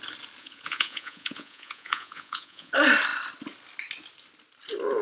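Crinkling and crackling of plastic packaging being picked at and torn open by hand, in a run of short crackles and rustles.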